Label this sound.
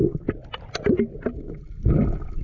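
water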